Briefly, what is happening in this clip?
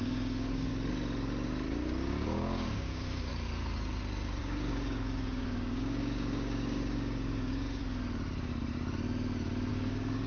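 KTM 1090 Adventure's V-twin engine running as the motorcycle is ridden, its pitch wavering up and down with the throttle.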